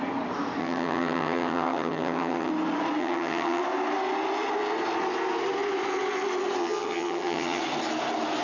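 Pack of Super Truck racing engines running hard around the track. The engine note climbs as the trucks come past close by about halfway through, then drops away again.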